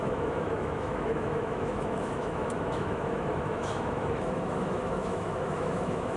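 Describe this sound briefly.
Steady, loud roar of a commercial kitchen's gas range burners, with a few faint clinks from a spoon on the clay pots.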